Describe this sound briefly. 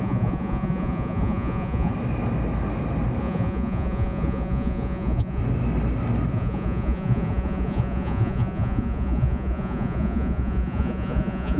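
Hokuriku Shinkansen train heard from inside the passenger cabin while running: a steady low rumble and rush of wheels and air. Over it a faint motor whine rises slowly in pitch as the train gathers speed, and there are a few faint clicks.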